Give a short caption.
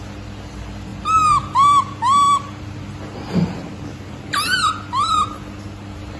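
Newborn baby monkey crying.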